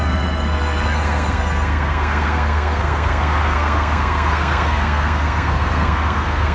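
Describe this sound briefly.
Steady city road traffic: a continuous low rumble and hiss of cars.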